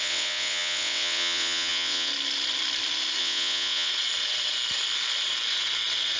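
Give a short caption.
Porter Cable PC750AG 4.5-inch angle grinder with an abrasive cutoff wheel cutting through 1/8-inch-wall steel square tubing: a steady, high-pitched grinding whine, its motor pitch dipping now and then as the wheel is pressed into the cut.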